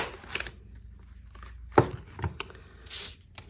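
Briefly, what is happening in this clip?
Paper and card handled by hand: rustling and crinkling with scattered sharp taps.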